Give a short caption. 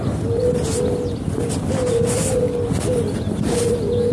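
Metal pivot of an outdoor fitness machine squeaking over and over at a steady pitch as it is swung back and forth.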